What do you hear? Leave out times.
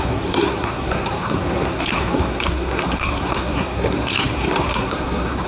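Close-miked biting and chewing of crispy fried chicken wings: irregular crunches and small crackles of the fried coating, with softer mouth sounds in between.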